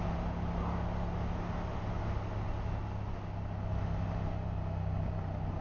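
Yamaha MT-07's parallel-twin engine running at a steady speed under way, with rushing road noise.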